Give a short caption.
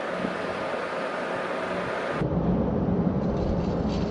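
Steady background noise.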